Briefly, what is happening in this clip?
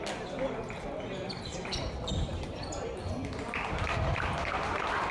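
Table tennis balls clicking off bats and tables in a large, echoing hall, over a steady murmur of voices.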